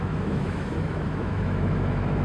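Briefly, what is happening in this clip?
Engine drone and road noise heard from inside a moving passenger vehicle, a steady low hum under a broad rush.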